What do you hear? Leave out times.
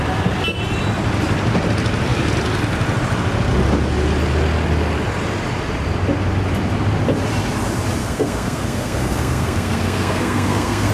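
Kachoris deep-frying in a large iron kadhai of hot oil with a steady sizzle.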